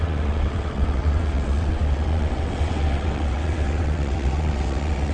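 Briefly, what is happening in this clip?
Four jet engines of an Airbus A380 airliner running as it taxis onto the runway: a steady engine roar over a deep rumble.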